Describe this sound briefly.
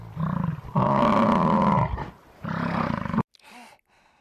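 American bison bellowing, a run of loud, deep, rough calls.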